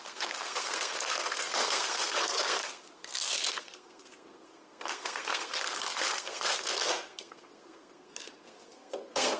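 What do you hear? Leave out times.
Kitchen handling sounds: cloth rustling and the clicks and clatter of a countertop air fryer oven's door and wire tray.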